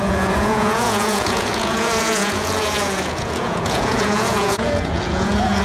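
Global Rallycross supercars' turbocharged four-cylinder engines revving hard as the cars race past. The pitch rises and falls repeatedly with throttle and gear changes.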